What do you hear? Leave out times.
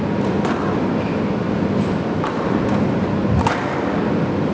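Squash rally.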